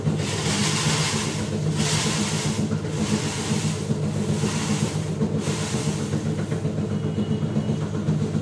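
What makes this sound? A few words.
straw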